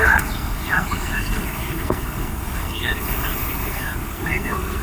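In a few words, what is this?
voices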